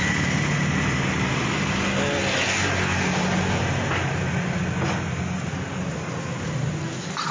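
Steady roadside traffic noise with a low engine hum, cutting out briefly near the end.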